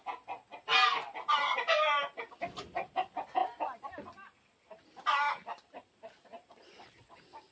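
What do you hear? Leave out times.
Chickens clucking and squawking with geese honking among them, many calls overlapping.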